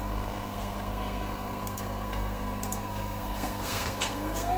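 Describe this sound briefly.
Two small stepper motors driven by DRV8825 drivers whine steadily while energized. A few sharp clicks come early.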